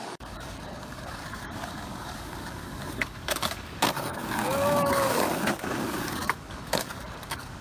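Skateboard wheels rolling on pavement, with sharp clacks of the board popping and landing three to four seconds in and again about seven seconds in, the loudest about four seconds in. A short rising-and-falling yell about five seconds in.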